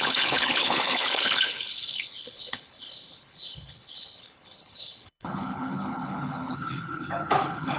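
Water poured in a stream into a pot of sugar to make syrup, splashing steadily and stopping about one and a half seconds in. After that comes a quieter steady hum with a held high tone.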